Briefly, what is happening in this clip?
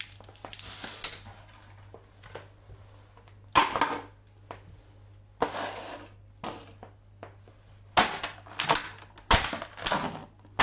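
Clear plastic quail egg trays crackling and crunching as they are crushed under steel stiletto heels.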